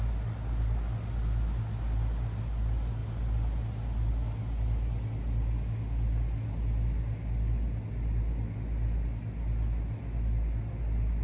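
Sightseeing boat under way: a heavy low engine rumble that swells and dips about once a second, with the hiss of water churning in its wake.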